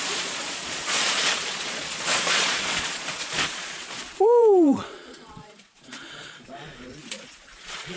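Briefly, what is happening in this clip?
Scraping and shuffling of people crawling through a tight shale cave passage, with boots, knees and clothing rubbing and knocking on loose rock.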